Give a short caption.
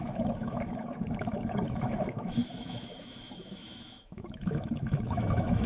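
Scuba diver breathing through a regulator underwater.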